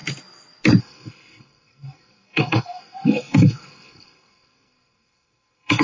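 Computer keyboard keystrokes and mouse clicks, scattered at first, then a quick run of typing starting about five and a half seconds in. A faint steady high-pitched whine sits underneath and drops out for a moment before the typing resumes.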